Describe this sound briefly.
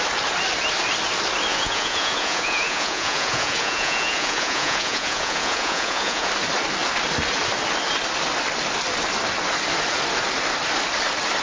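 Audience applauding steadily, a dense clapping that holds an even level throughout.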